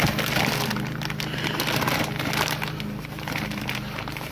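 Plastic topsoil bag crinkling and rustling as a hand digs through the soil inside it, a run of small irregular crackles over a steady low hum.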